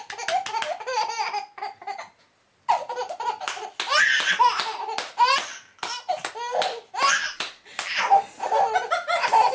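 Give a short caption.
A baby laughing in long fits of belly laughter.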